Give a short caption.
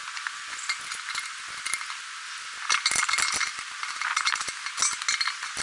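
Hands fitting the plastic LNB housing back onto an RV satellite dish's feed arm: irregular light clicks, clinks and rattles of plastic parts and cable.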